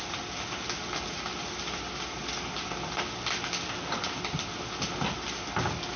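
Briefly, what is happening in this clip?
Corned beef hash frying in its own fat in a skillet.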